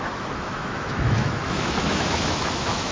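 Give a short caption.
Sea water rushing and washing, with wind noise.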